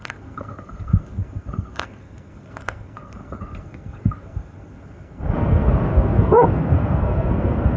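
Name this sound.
dog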